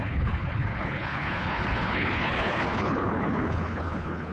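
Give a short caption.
Outdoor traffic noise picked up by a camcorder microphone.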